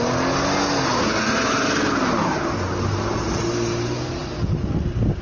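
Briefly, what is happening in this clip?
A car engine revving.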